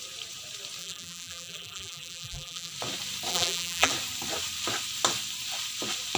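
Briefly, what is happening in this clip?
Ground pork frying in a wok, with a steady sizzle while a wooden spatula stirs and scrapes the pan in many quick scrapes and taps.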